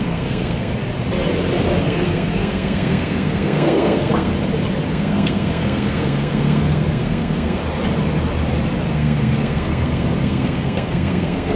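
Steady low mechanical hum, like an engine or machine running. There is a brief knock about three and a half seconds in.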